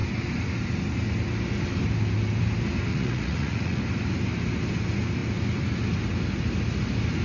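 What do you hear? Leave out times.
Claas Tucano combine harvester running under load while cutting and threshing rapeseed: a steady engine and machinery drone with a strong low hum.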